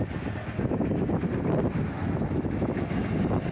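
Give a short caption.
Double-stack container well cars of a fast freight train rolling past close by: a loud, continuous rumble and rattle of steel wheels on rail, with a few sharper clanks.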